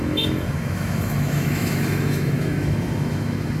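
Street traffic with a motor scooter's small engine running past close by; a low, steady engine hum that swells through the middle.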